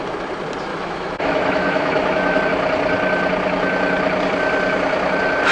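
Fire truck's reversing beeper sounding single beeps at an even pace, roughly one every three-quarters of a second, over a steady engine hum. The beeping starts about one and a half seconds in, after a lower steady hum. A short hiss comes near the end.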